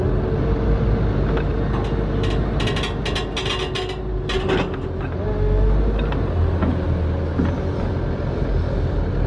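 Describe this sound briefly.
Komatsu HB215LC hybrid excavator running steadily, with a hydraulic whine that comes and goes as the boom works the TMK MultiGrab M grapple. Clusters of sharp knocks and scrapes of steel grab and boulders.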